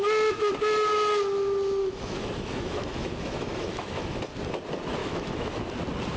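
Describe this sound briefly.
Steam locomotive V-820 running along the track, with steady rail clatter and wind noise.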